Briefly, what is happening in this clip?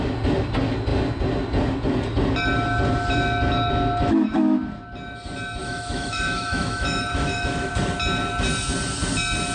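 Shay geared steam locomotive's steam whistle blown in three long blasts, the last the longest, over the steady hiss and running of the engine.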